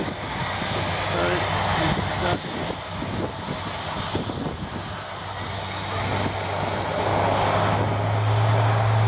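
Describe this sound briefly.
Airbus A380's four jet engines heard from the ground during a flying-display pass.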